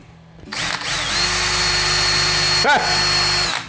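Ryobi cordless drill running steadily for about three seconds as the bit bores through a plastic plate, with a brief rise and fall in pitch shortly before the motor stops. The bit is one the user judges the dullest in the set.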